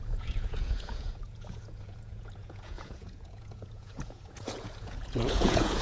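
Wind on the microphone and water against a fishing boat's hull. About five and a half seconds in comes a burst of splashing as a landing net is plunged into the water after a hooked musky.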